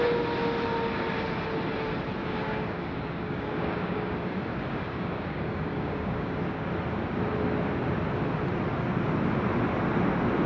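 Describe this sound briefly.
Swiss Boeing 777-300ER on final approach, its two GE90 turbofan engines running.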